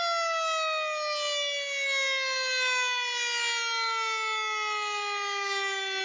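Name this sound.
siren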